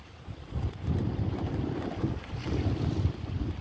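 Wind buffeting the microphone in an uneven low rumble that strengthens about a second in, over small waves washing around in shallow sea water.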